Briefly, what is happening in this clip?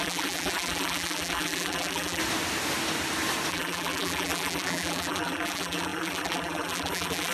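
Muller Martini Bravo Plus saddle stitcher running: a continuous, even mechanical whir with a steady hum and an occasional click.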